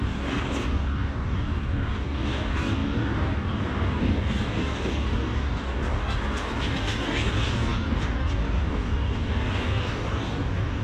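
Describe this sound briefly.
Freight train cars rolling past at close range: a steady, loud rolling noise of steel wheels on rail, with irregular clicks and clacks as the wheels cross rail joints.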